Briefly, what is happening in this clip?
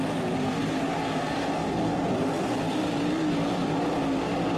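Pack of dirt late model race cars' V8 engines running hard around a dirt oval: a steady, loud engine din whose pitch wavers as cars pass.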